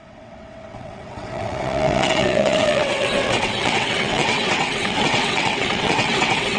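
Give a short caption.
Electric-locomotive-hauled passenger train with LHB coaches passing close at speed.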